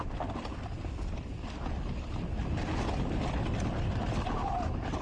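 Wind buffeting an action camera's microphone while riding a mountain bike down a trail, with the bike clattering over rough ground in quick small knocks.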